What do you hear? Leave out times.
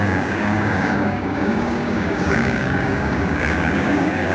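Several motocross motorcycle engines revving hard out on the track, a dense continuous drone whose pitch keeps rising and falling as the riders work the throttle and shift.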